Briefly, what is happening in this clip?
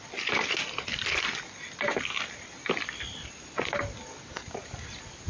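Footsteps crunching on a loose gravel path, irregular steps with short pauses between.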